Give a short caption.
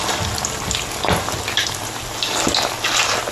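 Battered eggplant strips shallow-frying in hot oil: a faint sizzle with scattered sharp pops and crackles.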